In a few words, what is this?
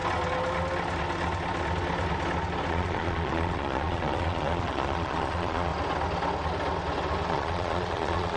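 truck engine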